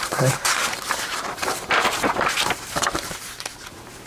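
Printed paper sheets rustling and crackling as they are handled and turned, a run of irregular short crackles that dies away near the end.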